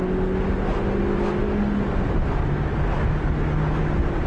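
Vauxhall Corsa C's 90 hp four-cylinder petrol engine, on its standard air filter, heard from inside the cabin while pulling hard in second gear. The engine note climbs over the first two seconds, breaks off, then comes back at a lower pitch as the revs fall. Steady tyre and road noise runs underneath.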